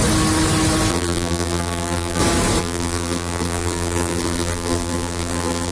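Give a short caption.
Fortschritt E-281 self-propelled forage harvester running steadily, heard from inside its cab: an even engine rumble with a steady pitched hum from the machine.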